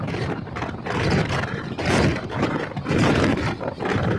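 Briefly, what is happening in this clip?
Passenger train coaches' wheels running on the rails at speed, heard from an open coach doorway: a steady loud rumble with repeated clacks from the track.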